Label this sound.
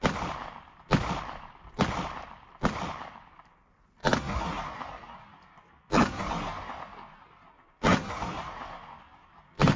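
pistol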